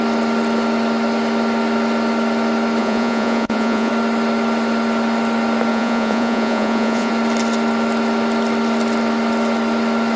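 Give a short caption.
A steady machine hum holding the same pitch throughout, like a small electric motor running.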